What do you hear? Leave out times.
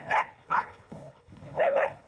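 Puppies barking.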